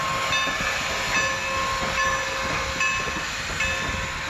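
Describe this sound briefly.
Norfolk & Western No. 475, a 4-8-0 steam locomotive, passing slowly close by with a steady rumble, clanking running gear and hiss. Its bell rings at an even beat throughout.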